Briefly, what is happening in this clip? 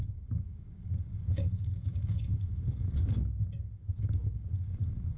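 A serrated steak knife sawing through a roasted seal flipper, with scattered clicks and scrapes of the blade on the ceramic plate, over a steady low rumble.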